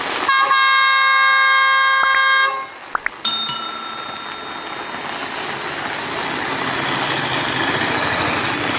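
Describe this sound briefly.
Heavy rain hissing steadily while a CRRC-built Class S14A diesel multiple unit approaches slowly.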